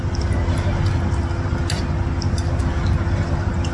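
Metal spoon working in a ceramic soup bowl, with small clicks and one sharp clink about two seconds in, over a steady low hum.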